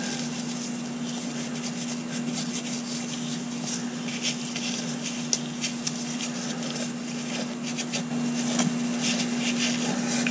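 Fine 0000 steel wool rubbed lightly over a small blued steel revolver part, a faint, irregular scratchy rustle, buffing off residue that dried on the surface during bluing. A steady low electrical hum runs underneath.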